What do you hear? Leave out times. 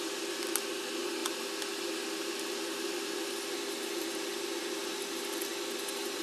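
Kitchen knife slicing and scraping fish fillets on a wooden cutting board, with a few light taps of the blade, over a steady hum.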